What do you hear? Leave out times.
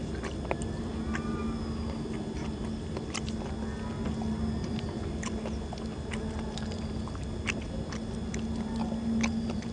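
Chewing, and rice being mixed by hand on a stainless steel plate, with a few sharp clicks of fingers against the steel scattered through.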